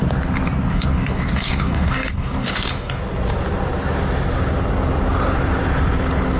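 Heavy wrecker's diesel engine running steadily, with recovery chain links clinking and rattling as the chain and hook are handled during the first three seconds.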